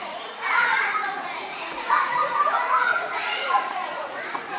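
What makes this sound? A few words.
children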